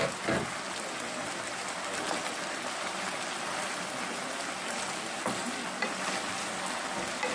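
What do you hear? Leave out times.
Pork and vegetables frying in a pan with a steady sizzle, broken by scattered clicks and scrapes of a wooden spatula stirring them.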